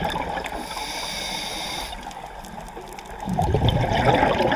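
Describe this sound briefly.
Scuba diver breathing through a regulator underwater, about six breaths: a short hissing inhale.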